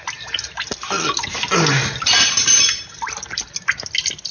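Fluid dripping under the engine, mixed with scattered small metal clicks from a wrench working an oil cooler line fitting. A brief voice sound comes about one and a half seconds in.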